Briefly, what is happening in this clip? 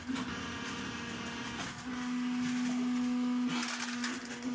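Fly ash brick-making press running.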